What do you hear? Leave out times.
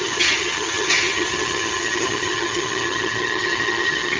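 Metalworking shop noise: a steady high machine whine over a low hum.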